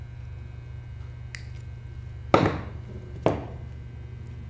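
Two sharp clacks about a second apart as a wire spool and cutters are handled on a wooden worktable while wrapping a wreath, over a steady low hum.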